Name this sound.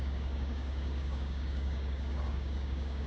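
hum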